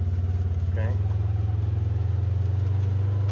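Side-by-side utility vehicle's engine running with a steady low hum while it drives slowly across a pasture, heard from inside the open cab.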